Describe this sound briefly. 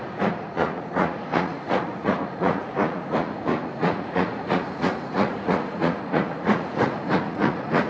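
LNER Thompson B1 class 4-6-0 steam locomotive 61264 working hard away from a station with five coaches.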